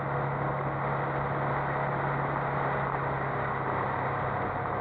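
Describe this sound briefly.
Motorboat under way, its MerCruiser 140 hp 3.0-litre four-cylinder sterndrive engine running steadily with water and wind rushing past the hull.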